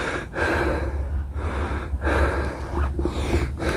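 A hiker breathing hard and fast after a steep climb, soft breaths following each other about every half second to a second, over a low wind rumble on the microphone.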